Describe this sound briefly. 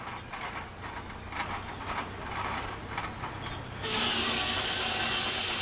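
Flat-belt-driven circular sawmill: the driving engine hums steadily and the blade spins free with a light rapid ticking.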